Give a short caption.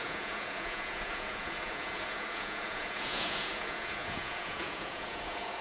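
Water from a kitchen faucet sprayer running steadily into a stainless-steel sink and over a two-stroke cylinder being scrubbed by hand.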